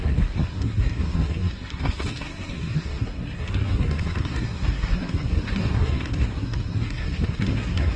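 Wind buffeting the microphone as a mountain bike rolls fast down a dirt trail, with a steady rumble from the tyres and many small clicks and rattles from the bike.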